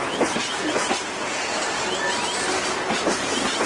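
Open freight wagons rolling slowly past, their wheels knocking over the rail joints, with brief high squeaks from the wheels and running gear.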